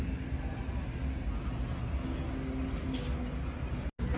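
Busy food-hall kitchen ambience: a steady low rumble with faint background chatter, and a brief hiss about two and a half seconds in. The sound cuts out for an instant near the end.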